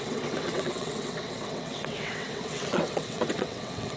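Night insects chirping steadily in the background, with a sharp click about two seconds in and a short run of clicks around three seconds.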